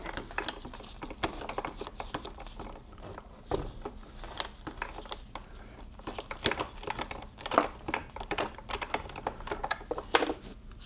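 Irregular small clicks and clinks of steel transmission parts as the fifth-speed shift fork and synchronizer assembly of a T5 five-speed gearbox are worked off the shaft by hand, with a couple of sharper clinks near the end.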